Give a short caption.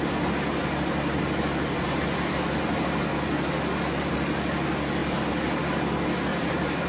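Steady drone of a ship's machinery: a constant low hum under an even wash of noise that does not change.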